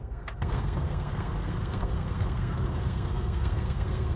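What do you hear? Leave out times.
Air-cooled flat-four engine of a 1950s VW bus running under way on a rough dirt trail, with a steady drone and the body rattling and ticking over the bumps.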